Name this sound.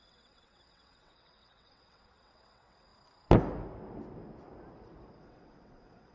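firework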